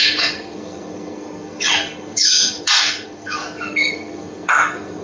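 African grey parrot giving a series of about eight short squawks and whistles, several of them sweeping down in pitch.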